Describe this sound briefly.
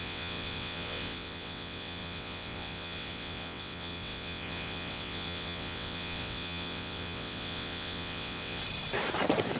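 Insects chirping in steady high-pitched trills.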